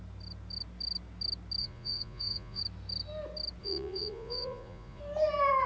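A cricket chirping in an even run of about thirteen short chirps, roughly three a second, the stock sound for an awkward silence. Over the last few seconds a Doberman puppy whines in rising and falling tones, loudest near the end.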